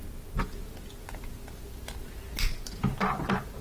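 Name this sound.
Lego bricks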